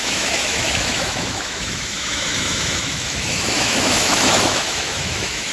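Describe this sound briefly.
Small sea waves washing up onto a sandy shore.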